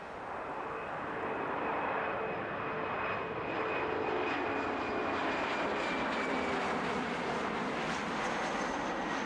Bossen Park - MSP 12L Arrivals
Arriving aircraft landing on runway 12L at Minneapolis/St Paul International Airport recorded from the parking lot at Bossen Park
Hennepin County, Minnesota, United States